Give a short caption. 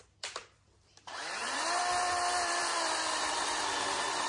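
A DeWalt DCM565 18V brushless cordless chainsaw with a 12-inch bar cutting through a log: a click.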